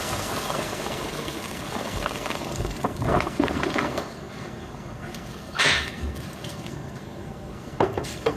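Raw cashew nuts pouring from a plastic bag into a wire fryer basket, a dry rattling shower. It is followed by scattered clicks and rustles, one loud rustle about five and a half seconds in, and a few sharp knocks near the end as the nuts are handled in the basket.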